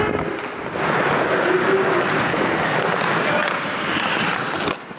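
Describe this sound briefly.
Ice hockey skates scraping and gliding on the rink ice, a steady noisy scrape, with a few sharp clacks of sticks and puck.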